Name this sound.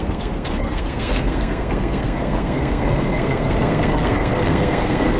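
locomotive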